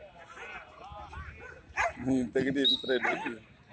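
Dogs barking, with a run of louder short barks in the second half.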